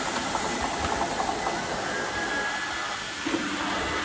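ILIFE V5s Pro robot vacuum cleaner running: a steady, quiet hiss of its motor and brushes.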